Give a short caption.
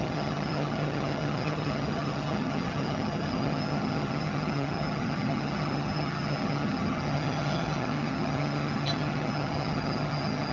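A steady background hum with a few light clicks.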